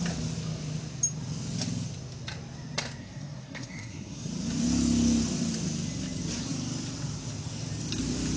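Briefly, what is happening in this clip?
A motor vehicle's engine running nearby.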